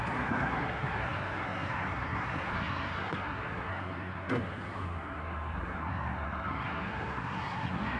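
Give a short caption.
Steady outdoor background noise with a faint low hum, broken by a few short sharp clicks.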